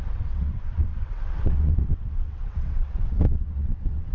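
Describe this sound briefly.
Wind buffeting the microphone: a loud, gusty low rumble with a few brief pops.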